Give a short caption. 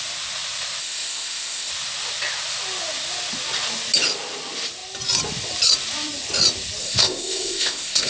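Frying tripe and greens sizzling in an aluminium wok.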